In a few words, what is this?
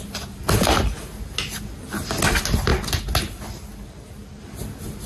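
cardboard box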